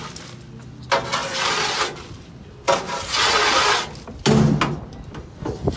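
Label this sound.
scraping tool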